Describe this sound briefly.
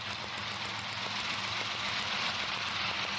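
Steady low machine hum under a hiss.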